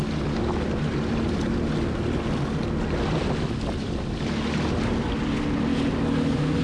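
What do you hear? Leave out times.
Jet ski engine running steadily under way, with heavy wind buffeting the microphone and water rushing and splashing against the hull.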